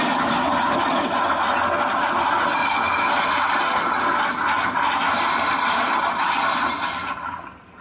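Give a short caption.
A 1990s Kohler Kingston Waterguard 3.5-gallon wall-hung toilet on a flushometer valve, flushing a bowl loaded with toilet paper in a 40-foot paper test.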